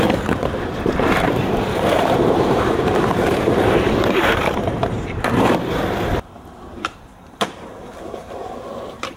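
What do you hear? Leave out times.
Skateboard wheels rolling loud and rough on concrete, with sharp clacks of the board.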